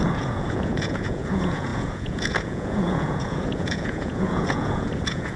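Cross-country skis scraping and gliding over groomed snow in a stride rhythm, with sharp clicks of the pole tips planting in the snow, over a rumble of wind on the microphone.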